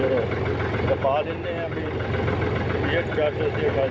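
Fiat 480 tractor's three-cylinder diesel engine running steadily as it drives, heard from the driver's seat. A person's voice comes and goes over it.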